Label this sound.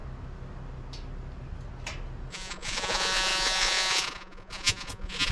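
power drill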